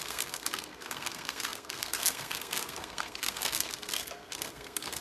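Plastic bag of marinating portobello mushrooms being handled, the plastic crinkling in a steady run of irregular crackles.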